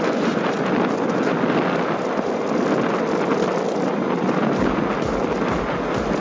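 Steady rush of wind over the microphone of a moving bicycle on an asphalt path, with low wind buffeting setting in about four and a half seconds in.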